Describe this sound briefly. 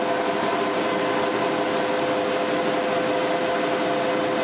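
Müller Martini Progress two-colour web offset press running steadily, its zig-zag folder laying down printed paper. The sound is an even mechanical din with several high whines, each held on one pitch.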